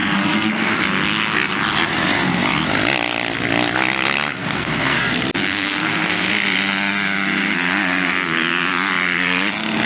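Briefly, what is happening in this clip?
Motocross bikes racing around a dirt track, with several engines revving up and down as the riders accelerate and back off through corners and jumps.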